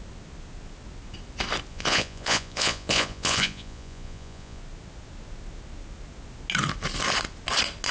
Screw top from a wine bottle off and on
A metal screw top/cap being taken off and put back on a glass wine bottle again.